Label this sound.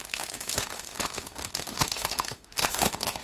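foil wrapper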